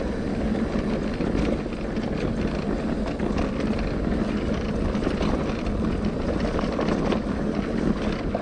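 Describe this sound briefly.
Mountain bike rolling fast down a dirt trail: steady wind rumble on the camera's microphone, with tyres on loose dirt and the bike rattling and knocking over bumps throughout.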